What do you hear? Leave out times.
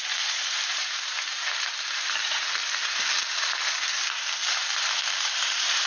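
Flat rice noodles sizzling as they hit smoking-hot oil in a wok.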